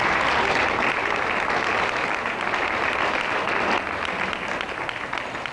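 Audience applauding, dense at first and thinning into scattered single claps in the last two seconds.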